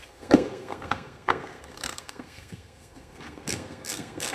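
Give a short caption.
Hand socket ratchet clicking as it undoes a bolt holding a plastic engine splash shield.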